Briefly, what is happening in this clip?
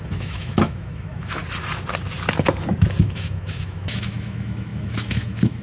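Hands working on a broken Oppo A3s smartphone.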